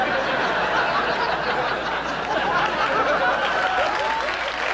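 Audience laughing and applauding together, building up within the first half-second and then holding steady.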